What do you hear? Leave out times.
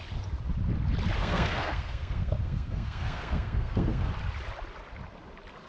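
Wind rumbling on the microphone.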